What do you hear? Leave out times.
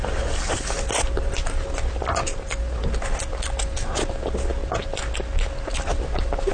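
Close-miked eating of a whipped-cream cake: a steady run of short, irregular wet mouth clicks and smacks as soft cream and sponge are chewed, over a faint steady hum.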